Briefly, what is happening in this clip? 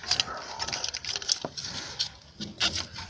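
Scattered small clicks and scrapes as a flat screwdriver and fingers release the plastic clip on a throttle-body sensor connector of a TDI engine and pull the plug off.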